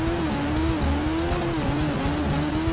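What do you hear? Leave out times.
Turbocharged Suzuki Hayabusa inline-four motorcycle engine held at high revs through its aftermarket GSX-R exhaust.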